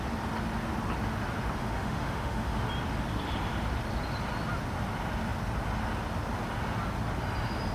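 Steady low rumble of a heavy machine running, with a constant hum.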